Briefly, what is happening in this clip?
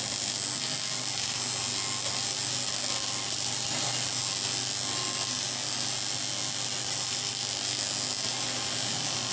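AC TIG welding arc on aluminium, buzzing steadily with a hissing edge.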